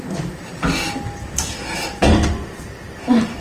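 A pause at a lectern microphone: a few short breaths, a sharp knock about two seconds in, and a brief low vocal sound near the end.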